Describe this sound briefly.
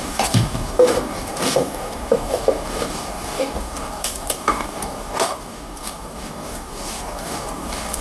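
Irregular clinks and knocks as a new spin-on oil filter and a gloved hand bump against metal and plastic parts under the car while the filter is worked into place on its housing.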